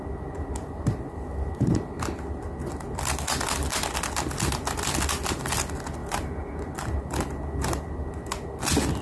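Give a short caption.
Plastic clicking and clacking of a stickerless 3x3 speed cube being turned quickly by hand, coming in bursts of rapid turns separated by short pauses.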